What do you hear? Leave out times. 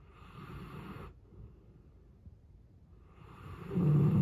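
Alaskan malamute snoring in its sleep.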